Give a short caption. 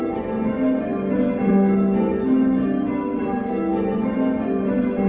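A ring of six Whitechapel church bells cast in 1978, tenor in G, rung in call changes: the bells strike one after another in a steady even rhythm, their tones overlapping and ringing on, heard from the ringing chamber below.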